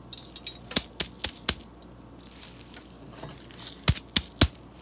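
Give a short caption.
Small metal clicks, taps and brief scraping as a pick works the spring-loaded detent plunger out from under a ratchet's reversing switch.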